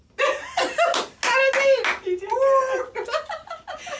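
Women laughing and exclaiming, with a few sharp hand claps or smacks between about one and two seconds in.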